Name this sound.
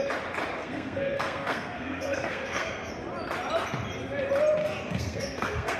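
basketball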